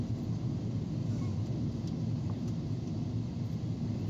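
Steady low rumble of engine and airflow noise inside the cabin of a Boeing 777-300ER descending on approach to land.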